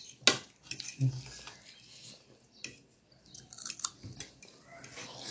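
Forks and a spoon clinking and scraping on a plate of noodles, a handful of separate sharp clicks, with some chewing.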